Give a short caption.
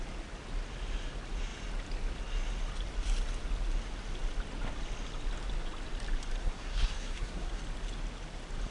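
Small shallow creek trickling, an even watery hiss under a steady low rumble, with a few faint clicks.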